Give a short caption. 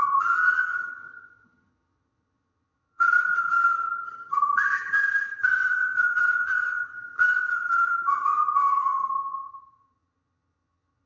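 A person whistling a tune in four phrases of stepping and gliding notes, with short pauses between the phrases.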